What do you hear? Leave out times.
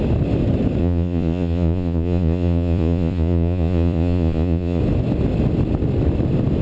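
Steady wind buffeting and road noise on a motorcycle-mounted camera's microphone at road speed, with the motorcycle's running noise mixed in. The noise stays low-pitched and unchanging throughout.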